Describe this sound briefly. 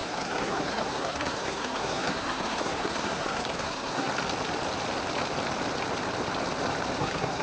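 Heavy rain falling steadily, a dense hiss of drops hitting an umbrella and the wet ground around it.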